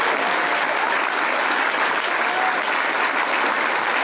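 An audience clapping steadily, with a few voices faintly heard over it.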